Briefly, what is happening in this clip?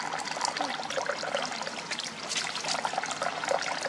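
Steady trickling, splashing water.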